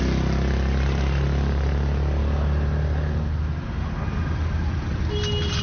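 A vehicle engine running close by, a steady low drone that drops away about three and a half seconds in, over road noise. Near the end come a few sharp metal clinks with a short ring, a spoon against steel dishes.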